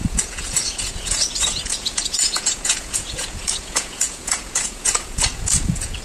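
Hand hoe working dry, stony garden soil: scattered light scraping clicks, with heavier chopping thuds at the start and again toward the end.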